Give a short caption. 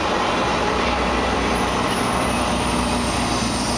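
Caltrain commuter train of bilevel cars with an EMD F40PH diesel locomotive approaching and passing close by. Regular wheel clicks come first.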